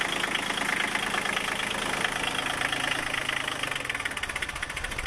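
Diesel engine of a Massey Ferguson 1240 compact tractor idling steadily; about three and a half seconds in its note turns deeper and more evenly pulsing.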